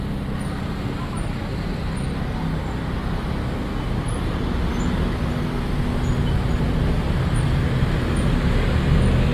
walking in the Street, Traffic sound, Marketplace
East District, Hsinchu City, Taiwan, 16 January 2017, ~09:00